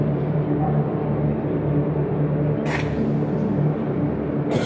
Inside the beautiful old theatre building. The sound of the audience first clapping then watching noisily the beginning of a dance show.
international city scapes - social ambiences and topographic field recordings